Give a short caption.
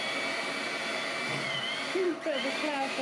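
Electric hand mixer running steadily with a high motor whine, its beaters whisking chocolate cake mixture in an earthenware bowl.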